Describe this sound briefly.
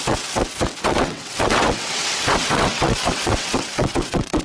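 Fireworks being fired at close range: rapid, near-continuous volleys of sharp bangs and crackling.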